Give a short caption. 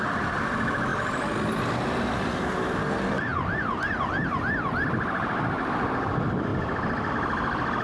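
Fire engine siren on an emergency call. It starts as a fast warbling yelp, with a brief burst of quicker sweeps.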